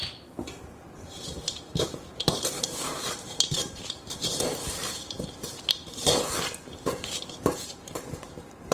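Dry, crumbly cookie dough being mixed by hand in a stainless steel mixing bowl: irregular knocks, clinks and scrapes against the metal bowl.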